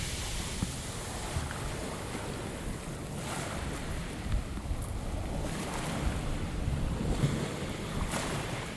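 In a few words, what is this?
ocean waves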